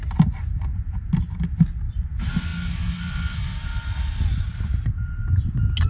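Cordless driver with a Torx bit running for about two and a half seconds, backing a Torx bolt out of the front of a plastic airbox, with a steady whine over a whirring motor. Light clicks and knocks of the bit and hands on the plastic come before and after.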